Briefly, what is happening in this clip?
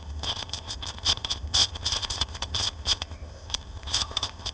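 Bicycle riding over a gravel lane: a steady low rumble of rolling and wind on the microphone, with frequent rattles and clicks from the bike jolting over the rough surface.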